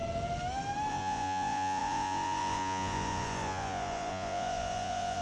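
An FPV racing quadcopter's electric motors and propellers whine, heard from the drone's onboard camera with a rough rush of wind and prop wash. The pitch rises as the throttle goes up, holds high, then drops back about three and a half seconds in.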